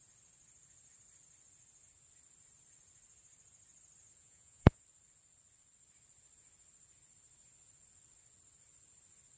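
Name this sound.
insects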